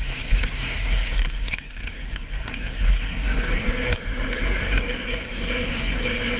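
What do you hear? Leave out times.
A 440 super stock racing snowmobile's two-stroke engine running hard at high revs.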